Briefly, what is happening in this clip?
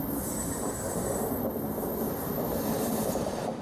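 Express passenger train of LHB coaches running past at close range: steady rumble of steel wheels on the rails.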